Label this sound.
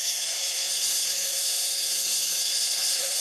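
electric motor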